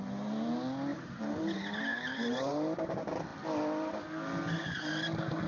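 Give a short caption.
Two BMW E36 drift cars, one a 325i, spinning donuts: the engines rev up and down again and again, with the tyres squealing in bursts and scrubbing as they spin.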